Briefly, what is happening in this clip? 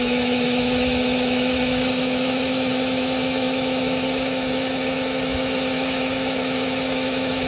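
Aérospatiale Gazelle helicopter's Turbomeca Astazou turboshaft running on the ground during start-up. It gives a steady whine that rises slowly in pitch, and a lower tone rises with it, as the engine and rotor run up.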